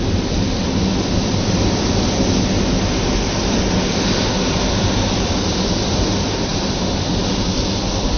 Soundscapes > Nature
Sounds of the ocean taken from inside of a small cave, loud waves rushing and also slowing down at times.